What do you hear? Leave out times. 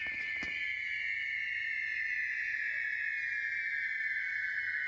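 Spinning ground-firework wheel throwing sparks, its whistling fountains sounding several high whistles together that slowly fall in pitch.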